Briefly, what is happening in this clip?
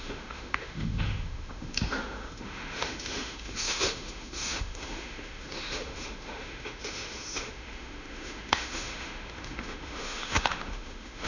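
Close-up eating sounds of cooked lobster: irregular wet chewing and biting of the meat.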